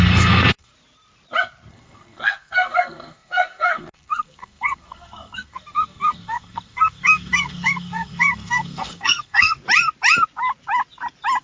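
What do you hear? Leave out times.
Young puppy whimpering.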